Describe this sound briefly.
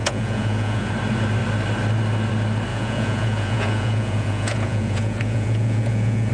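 Cabin sound of a 1970 Chevelle SS's 454 LS5 V8 idling while the heater and air-conditioning blower fan runs.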